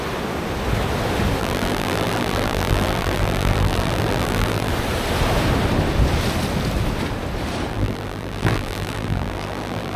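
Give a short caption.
Whitewater rapid rushing and churning around a rowed raft, a dense steady noise of turbulent river water.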